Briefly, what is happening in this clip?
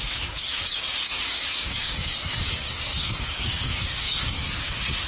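A large flock of rose-ringed parakeets calling all at once: a constant din of shrill, overlapping squawks, with a low rumble underneath.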